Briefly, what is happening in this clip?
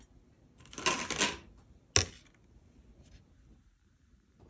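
Paper pages of a book being turned.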